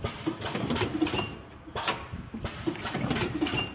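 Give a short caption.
Automatic sachet packing machine running in steady cycles.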